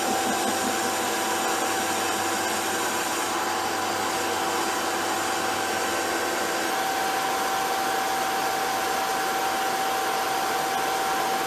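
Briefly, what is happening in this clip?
Metal lathe running through a facing cut on a mild-steel workpiece: a steady machine hum with a high whine over an even hiss.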